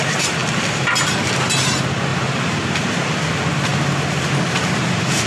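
Ambience of a scallion pancake stall: a steady low machine hum under a haze of noise, with a few sharp clicks.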